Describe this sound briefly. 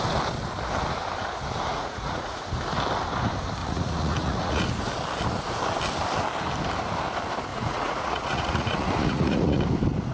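Wind buffeting the microphone while skiing downhill, mixed with the hiss and scrape of skis on packed snow.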